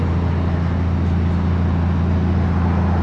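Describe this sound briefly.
Liebherr LTM 1500 mobile crane's diesel engine running with a steady low drone during a lift.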